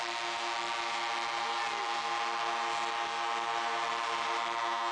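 Truck air horn sounded in one long, loud, unbroken blast, with a slight regular throb.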